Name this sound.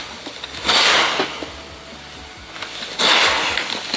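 steam iron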